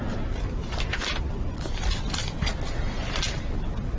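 Pages being turned: several short, soft paper rustles and swishes, the clearest about a second in, then a few more over the next two seconds.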